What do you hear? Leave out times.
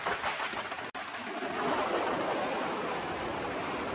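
Dense, continuous crackle of many small firecrackers bursting in rapid succession.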